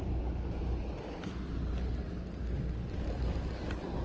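Steady low rumble of a harbour ferry's engine and propeller wash churning the water alongside the wharf, with wind buffeting the microphone.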